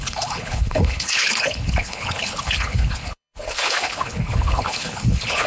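Lake water splashing and trickling around a moving boat, an irregular sound with no steady engine note, broken twice by a brief dead silence.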